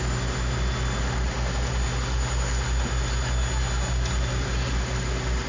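Sportfishing boat's engines running steadily under way: a deep, even drone with a quick, regular pulse in it.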